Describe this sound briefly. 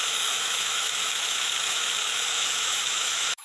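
Electric angle grinder with an abrasive sanding disc shaping a wooden speargun stock: a steady, even hiss of abrasive on wood.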